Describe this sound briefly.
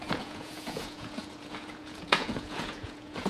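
Unboxing: a cardboard box opened and a plastic-wrapped stainless steel pet-fountain bowl lifted out, with rustling plastic and cardboard and a few sharp knocks and clicks.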